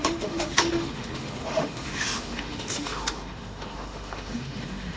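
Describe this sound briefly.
A metal spatula scrapes and clinks irregularly against an aluminium kadai as pieces of mutton are stirred and fried in spiced oil, with a steady sizzle underneath. This is the kosha stage of a Bengali mutton curry, the meat being dry-fried down with onions and spices.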